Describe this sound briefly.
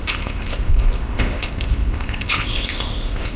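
Close-miked eating: irregular crunchy bites of fried cauliflower pakoras and wet chewing of masala noodles, with now and then a brief ringing scrape of a fork on a steel plate.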